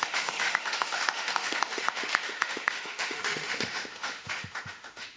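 Audience applauding with dense clapping at the end of a talk. The clapping thins out and stops near the end.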